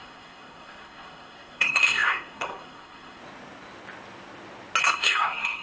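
A metal tablespoon clinking against a small glass jar as it scoops from it: two short rattling runs of clinks about three seconds apart.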